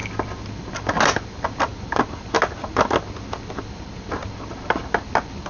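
Small plastic Littlest Pet Shop figurines and toy shopping bags clicking and tapping together as they are moved by hand. A sharp click a little over a second in is the loudest, followed by a quick run of lighter taps and a few more near the end.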